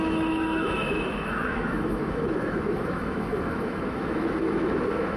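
A horn holding one long steady note, which stops about half a second in and sounds again near the end, over a continuous rough rumbling noise.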